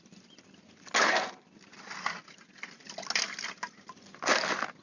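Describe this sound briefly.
Water pouring and splashing into a steel bowl as raw sea crabs are washed in it by hand.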